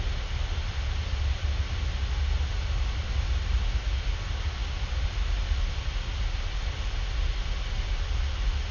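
Steady low rumble with a faint even hiss: background room noise picked up by the microphone, with no distinct sounds in it.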